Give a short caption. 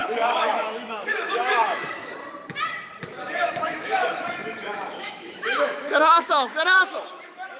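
A basketball bouncing on a gym court amid many overlapping voices talking and calling out, echoing in a large gymnasium.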